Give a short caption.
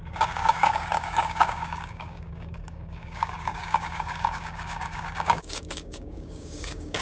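Ice cubes rattling and sloshing in a plastic iced-coffee cup as the unstirred drink is swirled and shaken to mix it, in several bouts with short pauses.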